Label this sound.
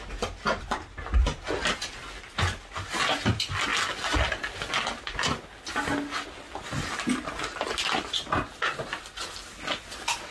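eating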